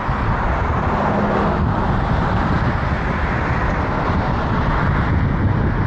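Outdoor traffic noise with wind buffeting the microphone, and a vehicle passing close by that swells and fades about one and a half seconds in.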